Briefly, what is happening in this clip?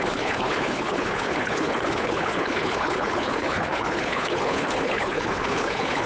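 Shallow river flowing over stones, a steady rushing of water.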